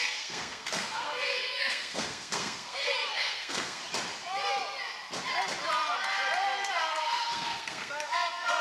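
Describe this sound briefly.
Metal rugby wheelchairs knocking and banging into each other, a run of sharp irregular impacts and thuds, amid shouting voices in an echoing gym.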